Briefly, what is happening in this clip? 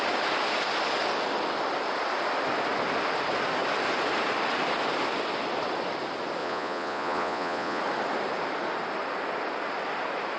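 Surf on a sandy beach.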